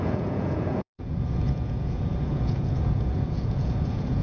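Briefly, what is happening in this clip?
Airliner cabin noise from a window seat: the jet engines and rushing air make a steady, loud, deep noise with a faint steady hum on top.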